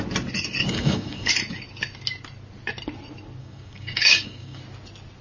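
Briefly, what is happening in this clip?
Loose metal car parts clinking and rattling against each other as they are rummaged through in a box.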